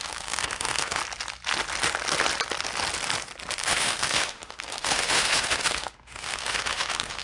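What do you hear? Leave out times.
Clear plastic packaging crinkling continuously as bags of diamond-painting drills are handled and pulled out, with brief pauses a few times.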